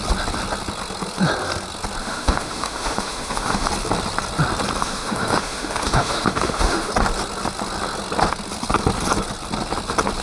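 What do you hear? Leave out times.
Mountain bike ridden down a dry, leaf-covered, stony forest trail: tyres crunching over leaves and stones, with constant rattling and many sharp clicks and knocks from the bike over the bumps.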